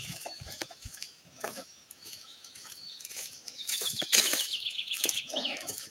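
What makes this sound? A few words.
bird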